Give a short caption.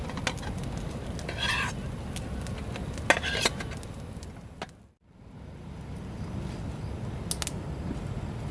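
Campfire crackling with sharp pops, over a steady low rumble, while metal cooking gear at a portable gas stove is handled with short clinks and scrapes.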